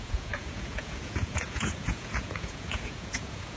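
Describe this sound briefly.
Persian kitten playing on a carpeted cat-tree platform: faint, scattered taps, thumps and scratchy rustles from its paws and claws.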